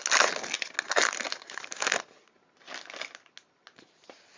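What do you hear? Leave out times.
A Magic.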